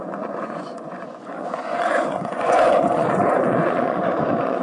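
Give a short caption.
Skateboard wheels rolling over rough asphalt.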